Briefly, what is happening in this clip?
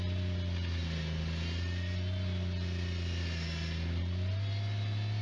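Off-road vehicle engine running under load.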